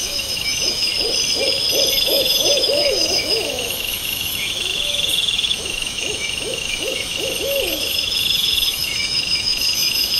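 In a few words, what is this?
owl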